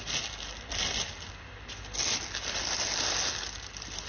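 Clothing fabric rustling and clear plastic packaging crinkling as garments are handled, in a few noisy bursts, the loudest a little over two seconds in.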